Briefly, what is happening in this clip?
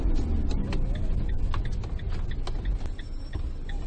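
Camper van engine pulling away from a standstill, revs climbing, easing off and climbing again as it gets under way.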